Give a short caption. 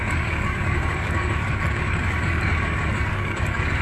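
A small boat's 30-horsepower outboard motor running steadily.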